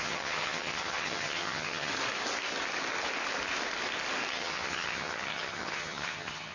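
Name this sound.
audience applause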